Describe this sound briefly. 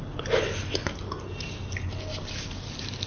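Close-miked eating of a ripe mango: about five separate bites into the cubed flesh pulled off the skin, with chewing in between.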